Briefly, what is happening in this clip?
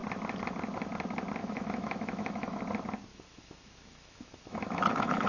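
Small brass model steam engine running fast with a rapid, even beat.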